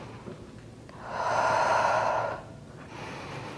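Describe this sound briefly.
A woman breathing heavily under exertion.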